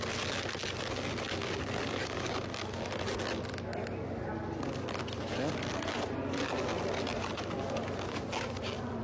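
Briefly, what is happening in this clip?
Latex modelling balloons being twisted and handled, the rubber squeaking and rubbing in many short squeaks throughout.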